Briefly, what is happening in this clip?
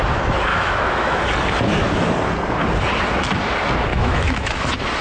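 Ice hockey play heard from a helmet-mounted camera: skate blades scraping the ice and sticks knocking against the puck, ice and other sticks, over a steady loud rumble of air and movement on the microphone.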